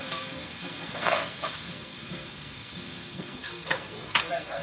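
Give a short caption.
Beef sizzling on a hot teppanyaki griddle.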